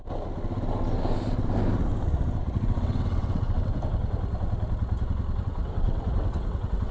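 Royal Enfield Himalayan's single-cylinder engine idling steadily while the motorcycle stands still.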